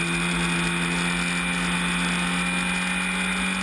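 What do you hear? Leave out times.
Honda CB1000R's inline-four engine heard from onboard at racing pace.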